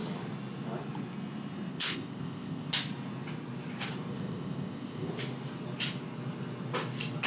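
A few sharp clicks and light knocks, the loudest about one and a half seconds in and a quick run of them near the end, over a steady low murmur of room noise.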